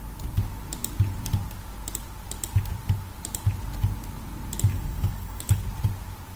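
Typing on a computer keyboard: scattered keystrokes, often in quick pairs, with short pauses between them.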